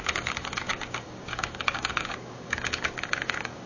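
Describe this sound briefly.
Typing on a Coriander mechanical keyboard with lubed and filmed Raed switches on a POM plate and SP SA keycaps.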